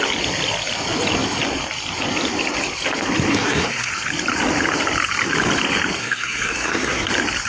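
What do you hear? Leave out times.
Dirty stream water poured steadily from a metal camping pot into a hanging plastic-bottle filter, splashing and trickling onto the layer of grass and pebbles inside.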